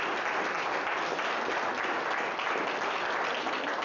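A church congregation applauding steadily.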